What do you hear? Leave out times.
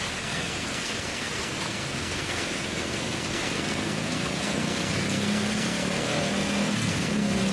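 Steady hiss of rain falling.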